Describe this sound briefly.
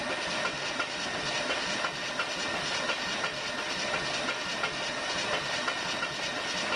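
Starter motor cranking a truck engine over continuously without firing, a steady whirring with a rapid rhythmic chatter. The engine is being spun only to prime its oil system, and oil has not yet reached the top end.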